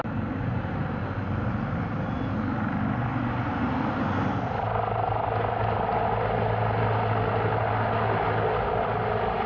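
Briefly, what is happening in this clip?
CH-53E Super Stallion heavy helicopter running, a loud steady rotor and turbine engine noise.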